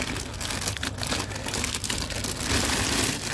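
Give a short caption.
Thin clear plastic bag crinkling as it is pulled off a resin statue part.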